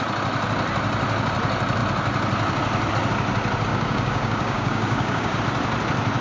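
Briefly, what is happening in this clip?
A Eurocopter EC135 rescue helicopter's turbine running on the ground.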